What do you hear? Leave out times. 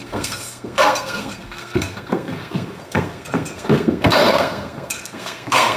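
A staged fight.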